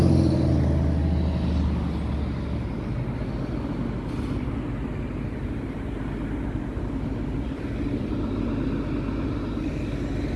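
Fire department ladder truck's diesel engine running as it passes close and pulls away, its low drone fading over the first two or three seconds. A steady, quieter rumble of street traffic follows.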